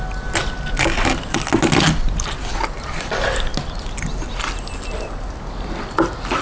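Large kitchen knife cutting up a raw whole chicken on a wooden cutting board: slicing through skin and joints, with sharp knocks of the blade on the board, a cluster near two seconds in and a single sharp one about six seconds in.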